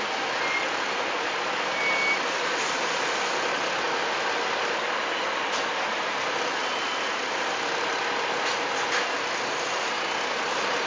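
A double-decker bus's diesel engine idling steadily while parked. A few short clicks and hisses sound over the hum.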